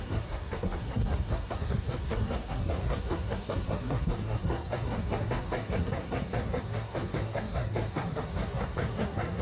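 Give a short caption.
Steam locomotive chuffing in a fast, steady rhythm with hissing steam, heard from a passenger car in the train it is pulling.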